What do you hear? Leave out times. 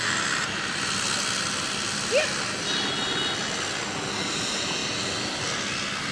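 Steady outdoor background noise with a low hum.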